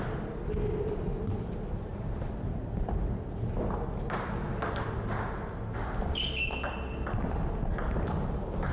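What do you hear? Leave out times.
Table tennis ball clicking sharply off the table and the rubber-faced bats during a point, in quick, unevenly spaced knocks, with a few short high squeaks between them.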